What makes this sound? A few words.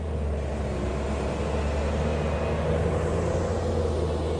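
track loader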